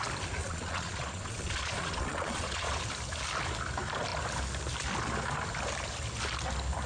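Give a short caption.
Tall marsh grass rustling and swishing against legs and boots, with wet footsteps, as people wade through a waterlogged field; irregular crackles and rustles throughout, with low bumps of wind or handling on the microphone.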